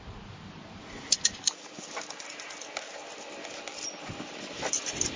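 Steel U-bolt exhaust clamp clinking and scraping against the exhaust center pipe as it is fitted by hand over the pipe joint: a few sharp metal clicks about one and a half seconds in, then lighter rattling and scraping.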